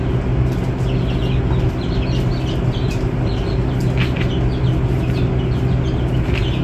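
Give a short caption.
A flock of young chicken chicks peeping, with many short high cheeps overlapping throughout. Under them runs a steady low hum.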